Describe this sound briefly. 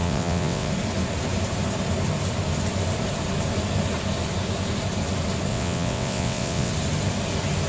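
A steady hiss with a low hum underneath, like a kitchen fan or a gas burner, running evenly throughout. A spatula clicks faintly a few times against a frying pan as a thick fish-bone curry is stirred.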